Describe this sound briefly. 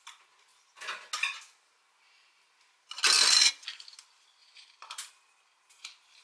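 Clear plastic dessert cups being handled and fitted together: irregular light plastic clicks and clatters.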